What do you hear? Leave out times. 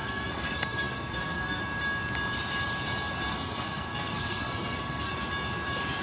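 Freight cars loaded with lumber, with tank cars among them, rolling steadily past on the rails: a continuous rumble and clatter of wheels on track. Two steady high tones ring unbroken through it.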